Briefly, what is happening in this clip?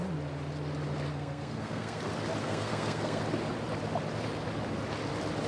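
Boat engines running as the boats motor through choppy water, over the steady wash and splash of the waves and wind buffeting the microphone.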